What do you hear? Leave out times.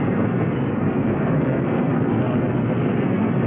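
Rocket sled's rocket motors firing as the sled runs at speed down the high-speed test track: a loud, steady, rough rushing noise that holds evenly throughout.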